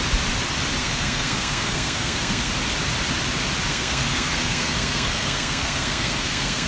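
Water falling at an ice-bound waterfall: a steady, even rush of noise with no pitch or rhythm.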